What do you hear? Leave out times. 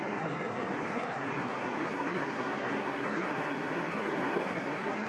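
Mountain stream rushing over rocks, a steady rush of water swollen after heavy rain.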